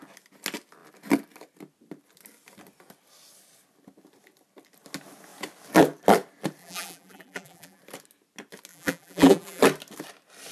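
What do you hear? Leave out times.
Packing tape being ripped off a cardboard shipping box and the flaps pulled open, with cardboard crinkling in irregular sharp bursts.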